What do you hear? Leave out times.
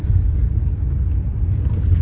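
A car driving on an unpaved dirt road, heard from inside the cabin: a steady low rumble of engine and tyres on the rough surface.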